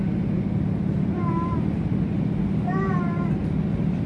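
Two short, high-pitched, wavering vocal calls, about a second and a half apart, over a steady low hum.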